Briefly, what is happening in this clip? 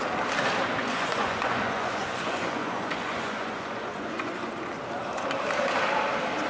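Ice hockey play: skate blades scraping on the ice and sticks clicking against the puck now and then, with players' and spectators' voices in the rink.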